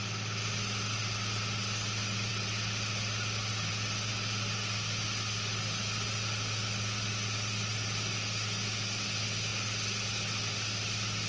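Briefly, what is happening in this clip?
Boat engines running steadily at speed with a constant low drone, under a loud steady rush of wind and spray as rigid-hull inflatable rescue boats run side by side.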